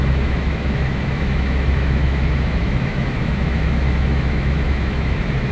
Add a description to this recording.
Standing outdoors in a building next to the noise of the air conditioner, Sony PCM D50 + Soundman OKM II